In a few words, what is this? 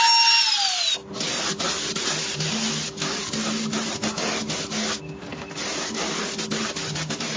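router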